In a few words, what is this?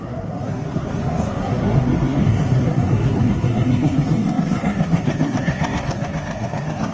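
diesel locomotive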